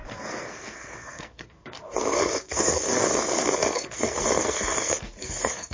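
A person slurping instant cup ramen noodles: a few long, loud slurps begin about one and a half seconds in, separated by short breaths.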